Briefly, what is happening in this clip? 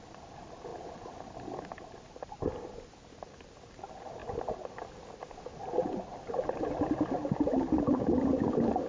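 Water gurgling and bubbling, heard underwater through an action camera's waterproof housing, with scattered sharp knocks.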